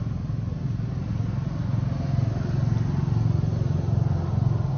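A motor vehicle engine running off-screen: a steady low hum that grows louder about two seconds in.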